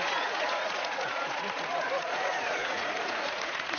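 Studio audience applauding steadily, with scattered voices calling out over the clapping.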